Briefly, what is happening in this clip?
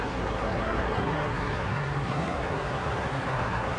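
Boeing 747-8's four GEnx-2B turbofans at take-off thrust: a loud, steady jet roar as the airliner rolls, lifts off and climbs away.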